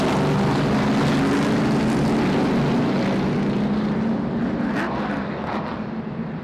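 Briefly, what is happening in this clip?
Engines of a pack of Super Stock race cars running around an oval track, several at once, their pitch rising and falling as the cars pass.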